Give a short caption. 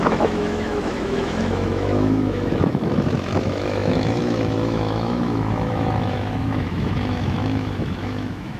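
An off-road 4x4's engine running under changing load, its pitch rising and falling.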